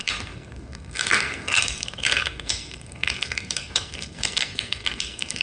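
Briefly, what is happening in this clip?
Thin plastic slime containers crinkling and clicking as they are squeezed and pried open. Foam-bead slime (floam) is pulled out of them with a sticky crackling.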